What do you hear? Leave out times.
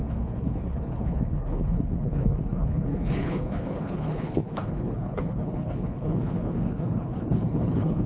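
Volvo B11R coach driving on the road, heard from the driver's cab: a steady low diesel-engine and road rumble.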